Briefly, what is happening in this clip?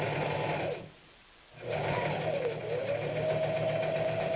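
Singer electric sewing machine stitching a seam, its motor whine rising and falling as the speed changes.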